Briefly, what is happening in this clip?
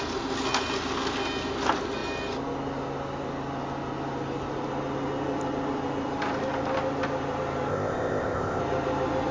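Propane-powered Caterpillar forklift engine running as it carries a heavy loaded pallet.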